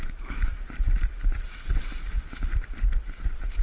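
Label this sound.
footsteps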